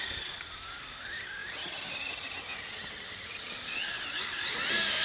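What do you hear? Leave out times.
Traxxas E-Maxx RC monster truck's brushless electric motor and drivetrain whining, the pitch rising and falling with the throttle as it drives through deep snow.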